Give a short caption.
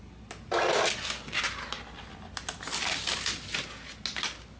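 Paper and cardstock being handled: irregular rustling, tapping and clicking.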